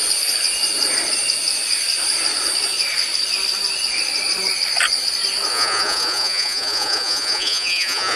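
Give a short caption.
Forest insect chorus: a steady, high, pulsing trill of crickets.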